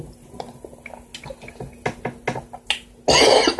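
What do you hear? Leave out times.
Small wet mouth clicks from chewing juicy honeydew melon.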